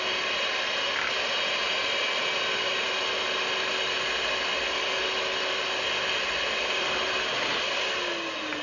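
Electric hand mixer running steadily, its beaters whisking eggs and milk in a glass measuring jug. There is one sharp click about a second in. Near the end the motor's pitch falls as it slows down.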